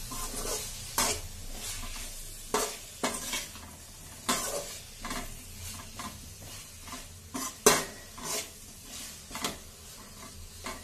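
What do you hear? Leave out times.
A ladle stirring and scraping diced capsicum and onion as they fry in oil in a metal kadai, over a steady sizzle. The scrapes come irregularly.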